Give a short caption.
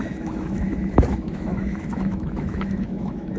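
Water lapping and slapping against the hull of a small fibreglass boat, with a steady low hum underneath and a few sharp knocks.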